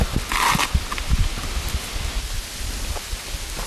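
Hikers clambering up a boulder scramble: irregular scuffs and knocks of shoes and hands on rock, with handling bumps on the camera and a short hiss of scraping about half a second in.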